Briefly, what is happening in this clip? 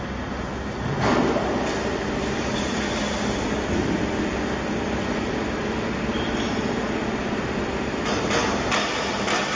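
Steady hum of a tyre debeader's motor running.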